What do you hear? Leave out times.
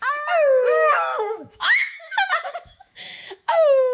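A dog 'singing': a run of about five drawn-out howls, each sliding down in pitch, with short breaks between them.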